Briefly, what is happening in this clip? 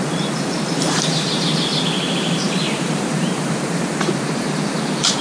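A fishing rod cast.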